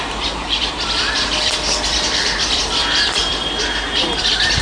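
Birds chirping over and over in short high calls, with two sharp clicks, one about a third of the way in and one past the middle.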